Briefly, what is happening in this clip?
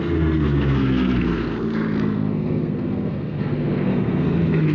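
Two Merlin-engined piston fighters, a Hispano Buchon and a P-51D Mustang, passing low one after the other in a tail chase. Their engine note swells and drops in pitch as each goes by.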